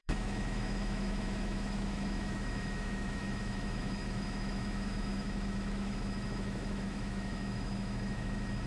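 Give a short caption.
Helicopter cabin noise in flight: the engine and rotors make a loud, steady drone with a faint high whine.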